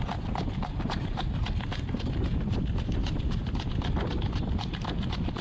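Harness horse trotting on a gravel road, pulling a sulky, its hooves striking in a quick, even rhythm of about four to five beats a second over a steady low rumble.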